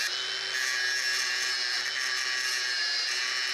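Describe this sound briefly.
Hercules cordless angle grinder grinding off the sticking-out ends of hardened steel screws in an oak bench top, its motor whine steady under the load.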